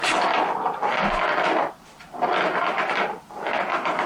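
A plastic ball rattling as it rolls along the plastic channel of a Catit Senses Super Roller Circuit cat track, batted by a cat's paw: three runs of about a second each, with short pauses between.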